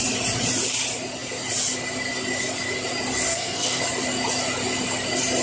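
Thin plastic bag rustling and crinkling in short bursts as it is opened and handled, over a steady background hum.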